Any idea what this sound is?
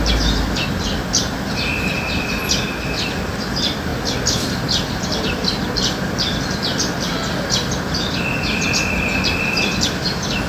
Soundscapes > Urban
Ambient sounds from my flat in West Africa. You can hear birds chirping in the trees and traffic police directing traffic. This was recorded during the afternoon rush hour where people tend to drive a little aggressively.